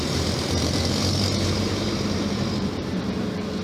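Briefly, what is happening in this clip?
Scania K270 IB bus engine running under way, heard from inside the bus, its low drone steady with a few shifts in pitch as the bus changes speed.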